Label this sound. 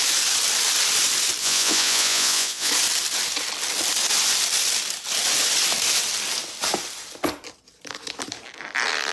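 plastic bag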